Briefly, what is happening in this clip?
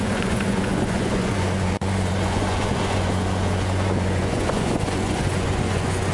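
Mazdaspeed3's turbocharged 2.3-litre four-cylinder, fitted with a Corksport cat-back exhaust and CNT Racing catted downpipe, cruising steadily at highway speed, heard inside the cabin. A steady low exhaust hum sits under even road and wind noise.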